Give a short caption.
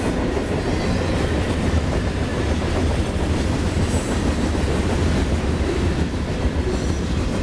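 Freight train cars (autoracks and boxcars) rolling past close by: a steady heavy rumble with wheels clattering over the rails and brief high wheel squeals now and then.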